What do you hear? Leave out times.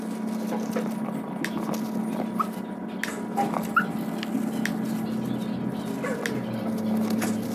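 Hamster scrabbling in wood-shaving bedding in a plastic tub: scattered light clicks and rustles, with a few short high squeaks, over a faint steady hum.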